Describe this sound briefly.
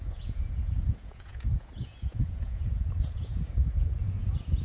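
Compound bow shots at foam 3D targets: sharp snaps of the string releasing and arrows striking, with rumbling wind and handling noise on the microphone between them.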